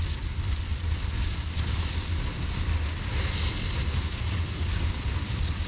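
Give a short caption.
Ducati Multistrada motorcycle on the move, its engine running steadily.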